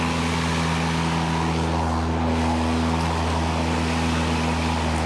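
Toro 60V battery Recycler lawn mower running under load, its electric motor and blade spinning at a steady speed as it self-propels through the grass: an even hum.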